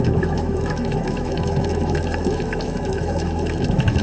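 Underwater sound as heard on the diver's camera: a steady rushing of water and bubbles with scattered sharp clicks and crackles.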